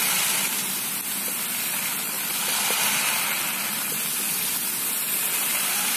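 Handheld water sprayer misting water onto potting medium in seedling polybags, a steady hiss without breaks.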